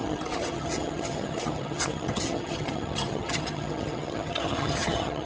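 Pokémon trading cards being flicked through one by one in the hands: a faint, irregular run of soft ticks and slides as card edges pass over each other.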